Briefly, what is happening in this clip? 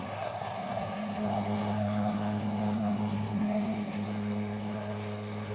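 Slow-speed cold saw cutting through a 120x60 mm steel rectangular tube: a steady motor hum under the noise of the blade in the metal.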